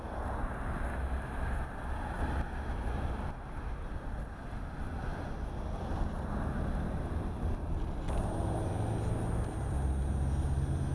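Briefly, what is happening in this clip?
Outdoor noise of wind buffeting the microphone over road traffic.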